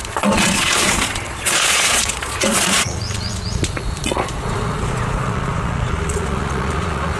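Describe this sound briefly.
Burning charcoal being raked and stirred with a long stick in a steel barbecue box: a run of irregular scrapes, rustles and sharp knocks of coals against the stick and the metal grill.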